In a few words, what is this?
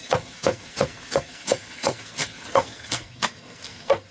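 machete chopping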